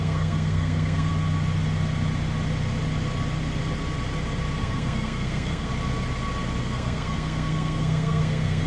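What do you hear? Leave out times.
Schäffer 9530T telescopic wheel loader's diesel engine idling steadily, a low even hum with a thin steady high-pitched whine over it.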